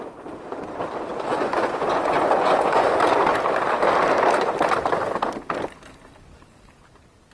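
Mountain bike tyres rolling over a wooden plank bridge: a fast, loud clatter of knocking boards that builds and then cuts off sharply about five and a half seconds in as the bike comes off onto the dirt.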